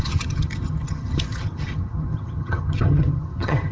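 Footsteps, then the Nissan GT-R's car door being opened and shut as the driver gets in, heard as two loud thuds about three seconds in, less than a second apart; the engine is not yet running.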